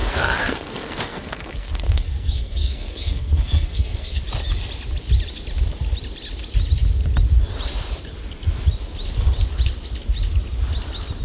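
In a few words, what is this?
water splashing, birds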